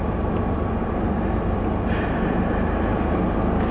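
Car engine and road rumble heard from inside the cabin, steady and low. About two seconds in, a faint high-pitched whine joins it for under two seconds.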